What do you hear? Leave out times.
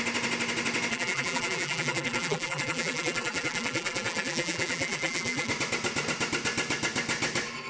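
Hydraulic press pump running with a loud rapid chatter and a steady high whine while the ram squashes an apple to pulp.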